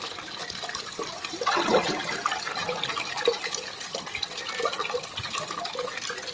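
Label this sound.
pouring water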